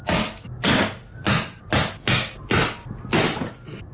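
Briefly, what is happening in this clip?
Plastic access-cab door trim panel being worked loose from its retaining clips.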